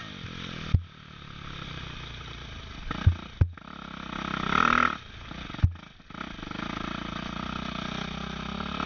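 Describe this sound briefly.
Dirt bike engine revving up and down again and again as the throttle is worked, heard from on board the bike, with several sharp knocks.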